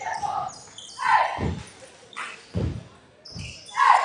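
Basketball dribbled on a hardwood gym floor: low bounces about a second apart, with voices echoing in the gym.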